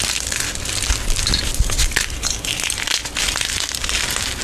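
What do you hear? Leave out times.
Blocks of gym chalk crushed and crumbled between bare hands: a continuous dry crunching and crackling made of many crisp little snaps, swelling into denser bursts with each squeeze.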